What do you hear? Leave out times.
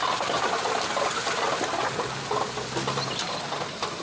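Mitsubishi Pajero Sport crawling over a rough, tilted off-road track.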